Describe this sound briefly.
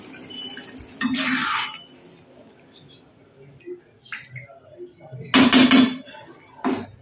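Metal spatula scraping and knocking against a pan of potato curry as it is stirred. There are short scrapes.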